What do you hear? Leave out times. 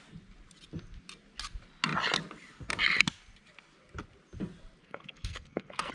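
Metal ladle scraping and clinking against a cooking pan while noodles are stirred, in irregular bursts of scrapes and sharp knocks.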